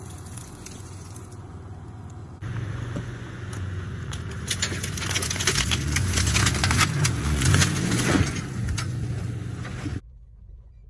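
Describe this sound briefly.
Jeep Cherokee XJ engine pulling and revving as it drags a fallen tree on a tow strap, with branches cracking, snapping and scraping over the gravel.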